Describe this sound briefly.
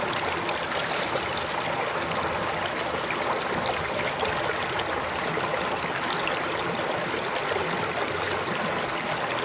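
Shallow, rocky stream flowing and trickling steadily over stones.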